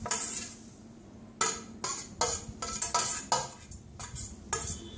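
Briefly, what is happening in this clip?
Steel spoon scraping and tapping against a stainless-steel plate and bowl, a quick run of metallic clinks, as chopped vegetables and grated cheese are knocked off the plate into the bowl and stirred.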